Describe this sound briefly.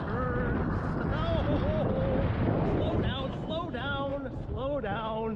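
Alpine coaster sled running fast down its steel rail track: wind rushing over the microphone and the rumble of the sled on the rails, with the rider's wavering, wordless exclamations over it.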